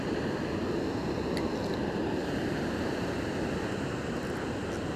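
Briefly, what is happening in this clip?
Water rushing steadily over a low dam's weir, a continuous even wash of noise.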